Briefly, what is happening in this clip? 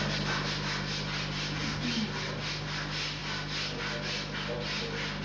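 A brush scrubbed rapidly back and forth over wooden wall boards.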